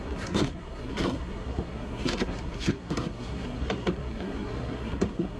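Metal window regulator rail and its cables knocking, rattling and scraping against the inner sheet metal of a car door as the regulator is worked in through the door's access hole: a run of irregular knocks and clatters over a steady low hum.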